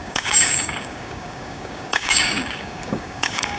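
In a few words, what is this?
pistol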